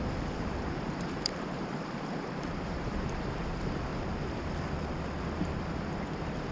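Steady rush of wind and choppy river water around a kayak, with wind buffeting the microphone and gusting up and down in the lowest register.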